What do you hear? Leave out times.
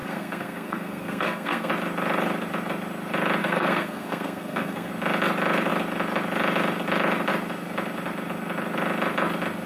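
Irregular bursts of rattling, mechanical-sounding noise over a steady low hum.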